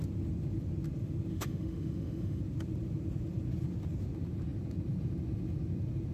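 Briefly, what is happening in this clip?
Steady low drone of a Boeing 747 cabin.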